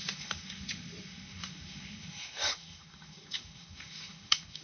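A dog whining faintly in three short whimpers, over a low hum that fades out about halfway and light clicks and taps of a meal being eaten.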